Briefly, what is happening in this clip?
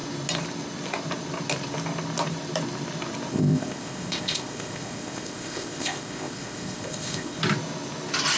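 Metal ladle clinking and scraping against a wok as boiling chicken soup is stirred and skimmed: about a dozen sharp, irregular clinks.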